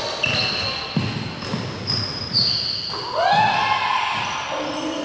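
A basketball bouncing on a hardwood gym floor, with sneakers squeaking sharply now and then and players calling out.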